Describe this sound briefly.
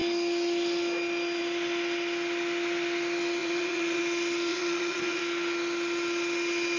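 Black & Decker PD1200AV 12-volt car vacuum cleaner running steadily at full suction, a motor whine over rushing air, with its bristle brush head working over the ribbed plastic of the centre console.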